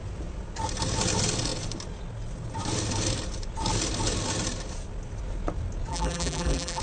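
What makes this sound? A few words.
sewing machine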